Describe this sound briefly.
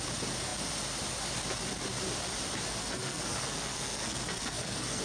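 Steady rolling noise of a narrow-gauge forest railway train heard from on board, wheels running on the rails, with a few light clicks.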